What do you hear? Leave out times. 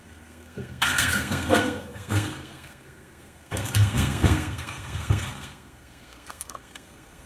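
Split firewood being loaded by hand into a sheet-metal wood stove: logs knocking against each other and against the metal firebox in three bouts of clatter.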